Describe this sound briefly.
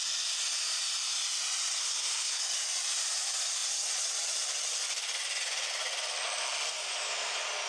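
Turbocharged diesel engine of a light super stock pulling tractor at full throttle under load: a loud, steady, high-pitched mechanical drone with a thin turbocharger whine.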